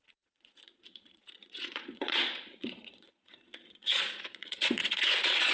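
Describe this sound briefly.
Bubble wrap and plastic film being pulled and torn off a bottle by hand, crinkling and crackling.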